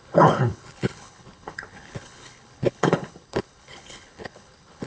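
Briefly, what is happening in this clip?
A few short knocks and scrapes of steel muffler parts being handled as the perforated inner tube of a shop-built glasspack muffler is slid out of its pipe and set down on the workbench.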